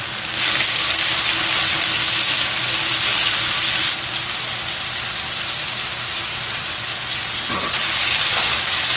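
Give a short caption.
Chopped onions sizzling in oil in a frying pan, stirred with a silicone spatula.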